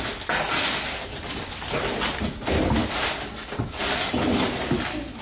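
Plastic packaging crinkling and cardboard rustling as stainless cookware and its glass lid are unpacked from the box, with a sharp knock about two and a half seconds in.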